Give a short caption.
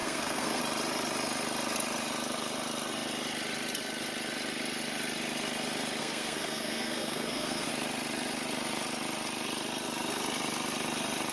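Snowblower's 8 hp Briggs & Stratton Intek engine running steadily at speed while the machine throws snow out of its chute.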